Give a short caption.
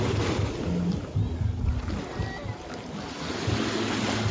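Wind gusting on the microphone over small waves washing in shallow sea water, with a strong low rumble underneath that shifts between a few held pitches.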